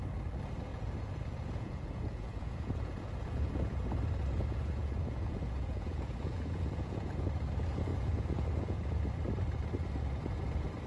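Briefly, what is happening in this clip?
Wind buffeting the microphone over a steady low road rumble from a vehicle moving along a brick-paved road.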